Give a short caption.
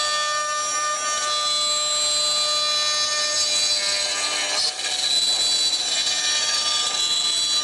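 CNC router spindle running at speed with a steady multi-pitched whine, its bit cutting into wood with a hissing rasp of chips.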